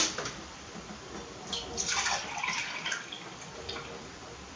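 Milk pouring from a plastic gallon jug into a glass measuring cup: a soft splashing trickle about one and a half seconds in that lasts roughly a second, after the tail of a louder clatter at the start.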